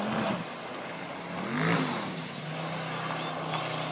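Motorboat engine running with a steady hum, revving up and back down twice: briefly near the start and more strongly about two seconds in.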